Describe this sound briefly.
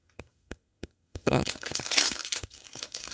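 Foil blind-bag wrapper crinkling as it is torn open by hand.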